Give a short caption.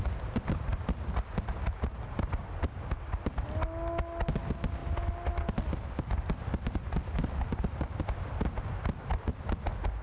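Finale barrage of aerial fireworks: shells bursting in rapid, overlapping succession, a continuous dense crackle of booms and pops.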